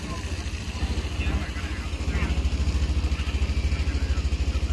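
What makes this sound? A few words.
boat engine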